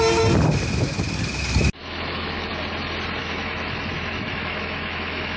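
Multi-tone 'telolet' horn on a police truck sounding its chord tune, which stops about half a second in, leaving engine rumble. After a sudden cut at about two seconds, a steady engine hum of an idling bus.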